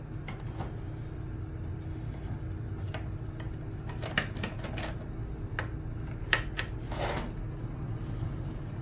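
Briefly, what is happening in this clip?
Scattered small clicks and taps of a screwdriver and screws as screws are backed out of a speaker's case, over a steady low hum.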